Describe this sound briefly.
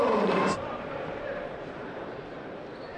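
Basketball dribbling on a gym floor under the chatter of an indoor crowd.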